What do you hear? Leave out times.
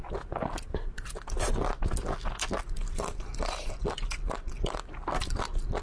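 A person biting and chewing crunchy food close to the microphone, with many sharp, irregular crunches.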